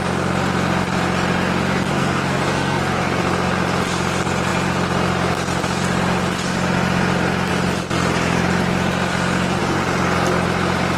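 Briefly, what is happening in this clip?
Antique farm tractor engine running steadily under work.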